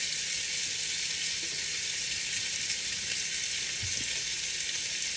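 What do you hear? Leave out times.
Steady rain on a window.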